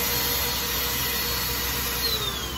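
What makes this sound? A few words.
background noise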